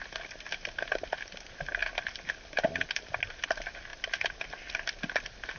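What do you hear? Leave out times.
Dense, irregular crackling and clicking heard underwater through the camera sunk in a crab drop net, a steady scatter of sharp ticks over a constant hiss.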